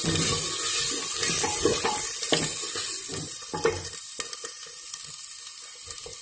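Sliced onions frying in hot oil in a clay handi, a steady sizzle that slowly dies down, with a wooden spoon stirring them and now and then knocking against the pot.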